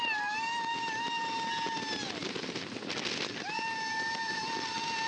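Roller coaster riders screaming: two long, steady high screams, the first held for about two and a half seconds and the second starting near three and a half seconds in. Under them is the steady noise of the moving coaster train and wind on the microphone.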